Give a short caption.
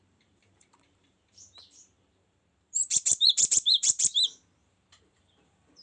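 Cinereous tit (gelatik batu) singing.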